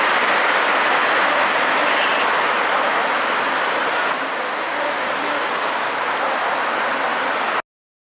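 Steady city street traffic noise, a dense wash of passing cars, that cuts off suddenly near the end.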